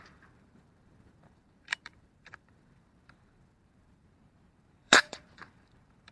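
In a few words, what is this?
rifle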